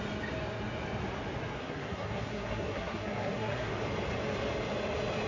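An intermodal freight train's double-stack well cars and trailer flatcars rolling past: a steady rumble of steel wheels on rail, with faint steady whining tones over it.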